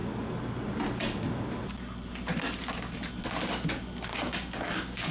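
A cat's claws catching and scratching on the carpet-covered post and platforms of a cat climbing tree as it climbs: a few scattered scratchy clicks at first, then a quick irregular run of them from about halfway through.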